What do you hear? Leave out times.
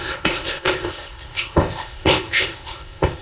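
Chalk writing on a chalkboard: a run of short, irregular scratches and taps as letters are written.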